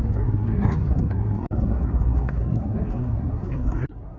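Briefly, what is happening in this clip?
A cat chewing and lapping wet food from a plate, with many small, quick wet clicks and smacks, over a steady low hum.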